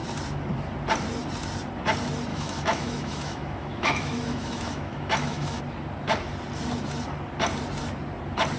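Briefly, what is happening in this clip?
Canon PIXMA G2010 inkjet printer running.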